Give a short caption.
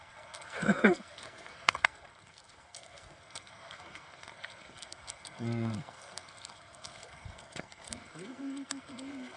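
Water trickling and dripping from a wet mesh harvest net full of live whiteleg shrimp, with many small crackles and splashes as the shrimp flick in the net.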